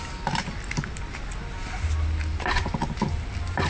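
Light scattered knocks and clicks of cooking utensils being handled, with a faint low hum coming in about halfway.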